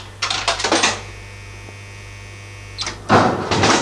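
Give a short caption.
Coca-Cola vending machine working.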